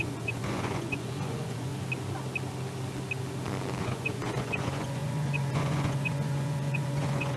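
A steady low hum inside a car stopped in traffic, growing a little stronger about two-thirds of the way through. Faint short high chirps come every half-second or so at uneven intervals.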